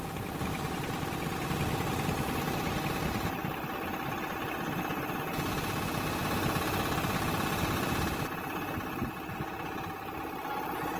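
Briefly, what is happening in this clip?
Boat engine running steadily at an even speed.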